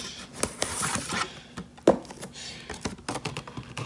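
A cardboard trading-card hobby box being handled and opened by hand: card stock rustling and sliding, with scattered taps and clicks. The sharpest is a knock about two seconds in.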